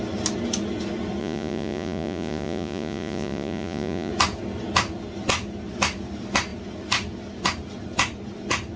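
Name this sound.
blacksmith hammer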